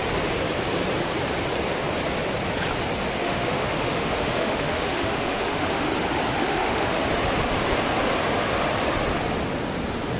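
Steady rushing of a fast-flowing river, an even wash of water noise.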